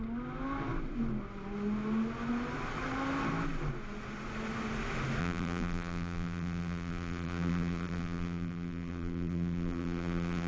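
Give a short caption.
Audi R8 V10 Spyder's 5.2-litre V10 through a Quicksilver aftermarket exhaust, driving on the open road.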